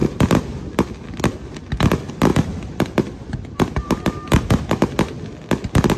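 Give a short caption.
Fireworks display: aerial shells going off in a rapid, near-continuous run of bangs.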